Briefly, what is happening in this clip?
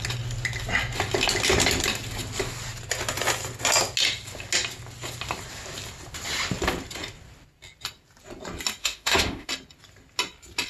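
Irregular metallic clinks, knocks and rattles of tools and parts as the rear wheel of a 2006 Honda CRF250R dirt bike is taken off: the drive chain lifted off the sprocket and the axle and wheel worked out of the swingarm.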